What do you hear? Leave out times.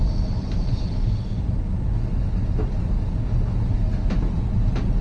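NSB Class 69 electric multiple unit running along the track with a steady low rumble.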